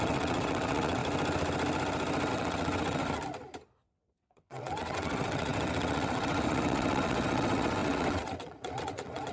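Electric sewing machine stitching through layered fabric at a steady speed. It stops about three and a half seconds in, starts up again about a second later with its motor rising to speed, runs for a few more seconds, then stops, followed by a few clicks.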